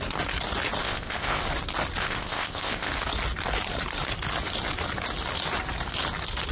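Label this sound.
brush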